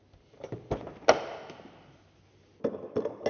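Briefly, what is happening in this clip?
Scattered knocks, clicks and clinks of handling at a light aircraft's wing fuel tank, as the filler cap is opened and a plastic fuel dipstick is worked in the tank.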